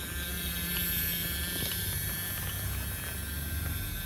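BRIO Old Steam Engine's small battery motor whirring steadily as the toy train runs, its wheels rolling on plastic track, with a faint click about one and a half seconds in.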